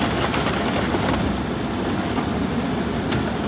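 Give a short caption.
The Mack LE garbage truck's diesel engine revs up and holds high to drive the McNeilus rear loader's hydraulic packer through a compaction cycle, with knocks and cracks as bulk items are crushed in the hopper.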